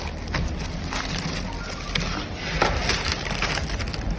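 Bubble wrap and plastic packaging rustling and crinkling as they are handled, with frequent small crackles and light taps.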